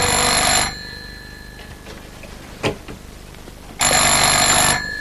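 Grey rotary-dial telephone's bell ringing twice, each ring just under a second long and about four seconds apart, with a single soft knock in between.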